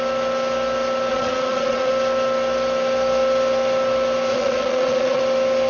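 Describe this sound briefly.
LV1 Microfluidizer high-pressure homogenizer running with a steady, even-pitched motor hum, its pump holding the set process pressure.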